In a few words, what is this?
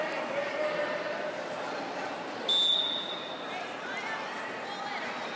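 whistle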